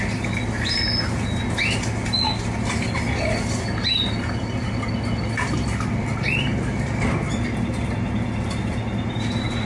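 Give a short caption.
Caged canaries giving short, scattered chirps and calls, with some wing fluttering, over a steady low hum.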